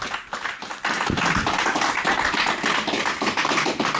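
A room of about forty people applauding, many hands clapping at once, growing fuller and louder about a second in.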